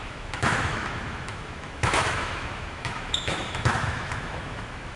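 Volleyballs being struck and bouncing on a hardwood gym floor: about five sharp slaps, each ringing on in the echo of a large hall. A brief high squeak comes a little past the middle.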